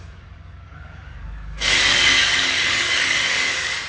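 A low hum, then about two seconds in a sudden loud, steady hiss of air that lasts about two seconds and drops away at the end.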